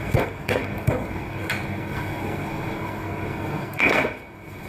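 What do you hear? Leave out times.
Light clicks and taps of small turned wooden parts being handled and fitted together by hand, five in quick succession.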